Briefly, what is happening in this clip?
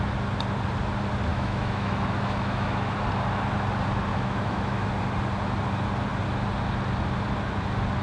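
Steam locomotive working a train up a steep grade as it approaches from a distance, heard as a steady drone with a low hum underneath.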